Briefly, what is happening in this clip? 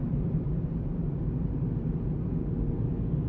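A car cruising at highway speed: a steady low rumble of tyres on asphalt and engine.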